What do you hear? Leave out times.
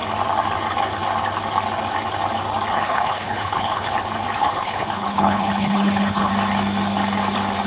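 Bosch Maxx 5 front-loading washing machine running mid-cycle.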